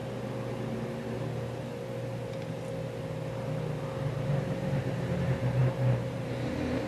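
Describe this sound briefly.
A steady low machine hum with a faint constant whine above it, softer than the surrounding talk.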